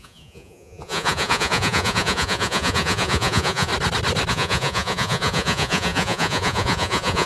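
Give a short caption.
Hand-drill fire-making: a hazel-wood spindle spun rapidly back and forth in the socket of a dry bay laurel hearth board, a steady, fast wood-on-wood rubbing as it grinds out the dark dust that is to form an ember.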